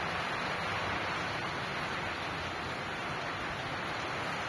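Heavy rain pouring onto a wet road: a steady, even hiss of drops splashing on the surface and standing water.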